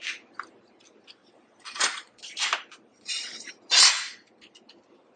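Short scraping and clattering sounds from a box cutter and a metal speed square being worked on a cutting board, with a sharper knock about four seconds in.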